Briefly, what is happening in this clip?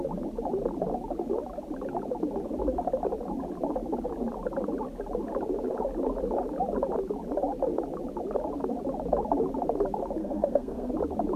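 Continuous underwater ambience: a steady, muffled bubbling and gurgling of water.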